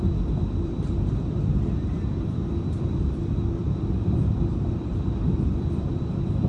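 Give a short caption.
Cabin sound of an Auckland AM-class electric train running at speed: a steady rumble of wheels on track, with a steady hum and a faint high whine.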